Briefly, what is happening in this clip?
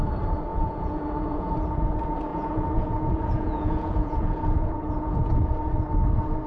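Wind rumble on a moving rider's microphone, with a steady hum of several tones that grows slightly louder.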